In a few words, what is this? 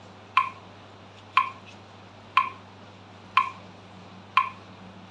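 metronome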